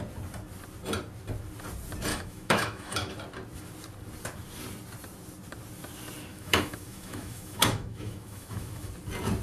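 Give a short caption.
Steel wrecking bar scraping, rubbing and clinking against an old two-inch metal bathtub drain flange as it is levered around to break the flange loose.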